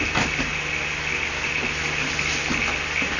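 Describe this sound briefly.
A box cutter scraping and clicking along packing tape on a cardboard box.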